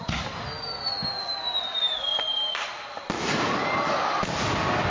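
Aerial fireworks bursting: about four sharp bangs, the loudest about three seconds in, with a firework whistle sliding slowly down in pitch for about two seconds before the second burst.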